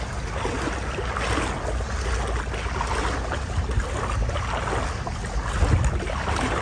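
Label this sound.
wading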